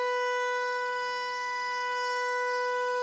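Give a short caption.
Federal Signal Eclipse 8 outdoor warning siren sounding a steady alert tone on one unchanging pitch.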